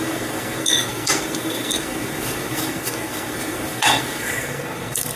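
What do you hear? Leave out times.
Sparse kitchen prep sounds.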